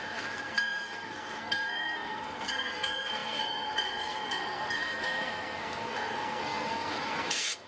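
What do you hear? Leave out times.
A diesel-hauled Algoma Central passenger train passing close by: steady wheel noise with rapid clacking over the rail joints and a high, steady wheel squeal.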